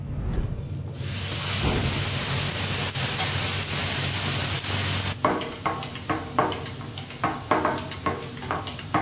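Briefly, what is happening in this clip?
Bean sprouts and vegetables frying on a hot teppanyaki steel griddle.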